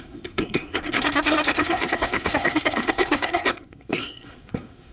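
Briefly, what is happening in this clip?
Popcorn kernels popping inside a lidded metal pot on a small wood stove, sharp pops scattered throughout.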